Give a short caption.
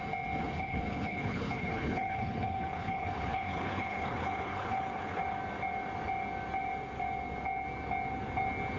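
A railway warning bell rings throughout in a fast, even, repeating ding.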